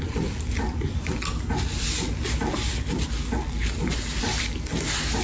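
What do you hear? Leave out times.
A person chewing and eating chicken, with irregular wet smacking mouth sounds.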